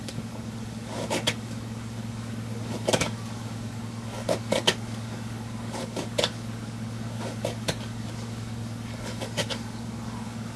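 A kitchen knife slicing the rind off a lemon on a wooden cutting board: irregular short clicks and taps of the blade cutting through the peel and meeting the board, often in pairs. Under them runs a steady low hum.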